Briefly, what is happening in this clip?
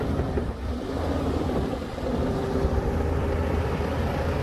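Bulldozer's diesel engine running hard as it pushes soil, with a steady low drone.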